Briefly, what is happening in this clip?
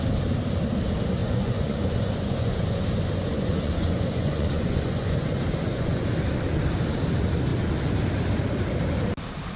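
Steady rush of a small stream cascading over rocks, close by, with some wind noise on the microphone.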